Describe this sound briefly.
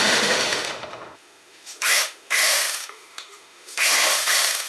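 Domestic sewing machine stitching a seam in stop-start runs.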